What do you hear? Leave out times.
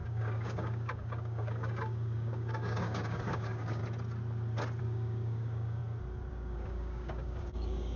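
Engine of a bucket-digging machine running steadily under load while it digs, its low note shifting a few times. Scattered scraping and cracking as the bucket cuts through soil and stones.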